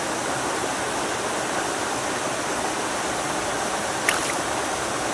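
Shallow mountain stream running steadily over rock, heard close to the water. A single brief sharp sound stands out about four seconds in.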